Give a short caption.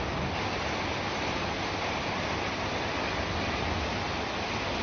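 Heavy rain pouring down in a thunderstorm: a dense, steady hiss that stays even throughout.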